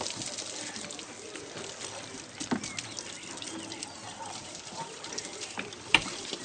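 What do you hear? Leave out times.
Water from a hose spraying and splashing over a tractor's bodywork, a steady hiss broken by scattered sharp knocks.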